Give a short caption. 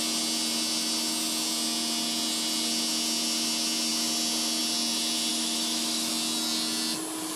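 Vacuum cleaner motor running steadily with a high whine, its suction driving a Flowbee vacuum haircutting attachment.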